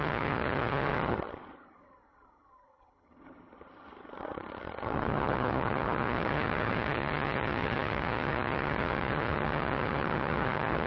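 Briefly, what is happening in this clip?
Motor and propeller of a radio-controlled Cessna 188 model running at high power, heard from a camera on its cowl as a loud, steady rush of noise.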